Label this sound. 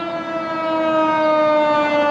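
siren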